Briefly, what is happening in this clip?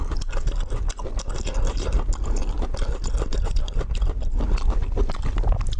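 Close-miked eating sounds of wide glass noodles and rice being chewed, with several louder slurps.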